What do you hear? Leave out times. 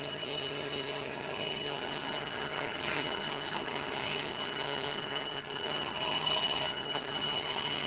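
Vacuum cleaner running steadily with a faint high whine, sucking dust off a refrigerator's condenser coils.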